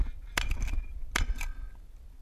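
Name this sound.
shotgun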